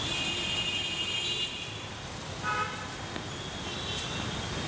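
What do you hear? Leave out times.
Busy road traffic running steadily.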